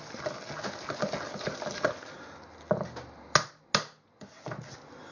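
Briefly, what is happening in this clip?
Potato masher pounding boiled potatoes with milk in a stainless steel saucepan: irregular soft knocks and scrapes of the masher head in the mash and against the pan.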